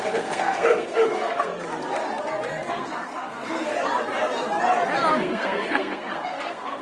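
Crowd chatter: many people talking over one another in a crowded room.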